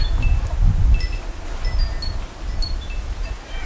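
Scattered short, high tinkling tones at several pitches, like a wind chime, over a low rumble.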